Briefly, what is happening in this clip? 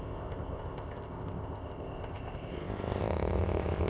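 Ford Focus RS driving on a wet road, heard from inside the cabin: a steady engine hum over tyre and road noise.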